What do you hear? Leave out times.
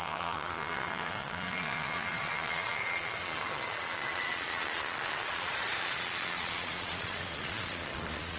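Airbus A321-231 jet airliner with IAE V2500 turbofans at take-off thrust on its take-off roll.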